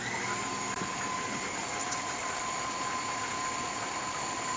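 KitchenAid tilt-head stand mixer running steadily with its beater turning flour, water and yeast into pizza dough; a steady motor whine sits over the running noise.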